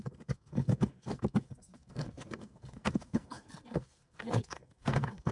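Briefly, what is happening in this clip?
Irregular knocks and clicks of a black plastic garden storage box being put together, its lid and panels bumping and snapping against each other as they are handled and fitted.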